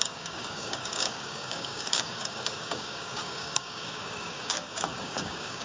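Scattered light clicks and taps of PVC pipe fittings and clear vinyl tubing being handled and pulled apart, over a faint steady hiss.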